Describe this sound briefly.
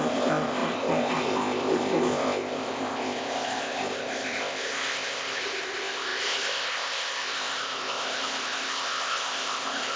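A hot-class semi truck's diesel engine at full throttle, dragging a weight-transfer pulling sled.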